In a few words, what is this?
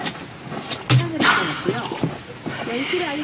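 laughter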